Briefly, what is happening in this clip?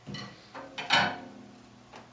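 A few light clicks and knocks at a drum kit, sticks and hardware being handled.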